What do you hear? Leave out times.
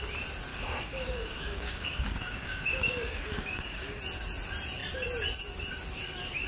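Rainforest insect chorus.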